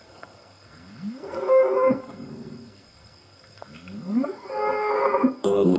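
A cow mooing twice. Each call rises at the start, then holds for about a second. The second call comes near the end and ends in a short sharper burst.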